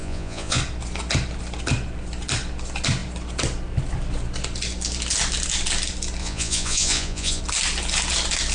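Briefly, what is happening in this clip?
Foil trading-card pack wrappers crinkling and tearing open in three stretches, with many short sharp clicks in between as the cards are handled and flicked through.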